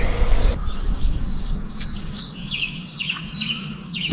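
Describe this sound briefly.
Wild songbirds singing.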